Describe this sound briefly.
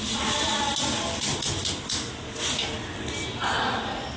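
Rangoli materials being handled over a steel plate.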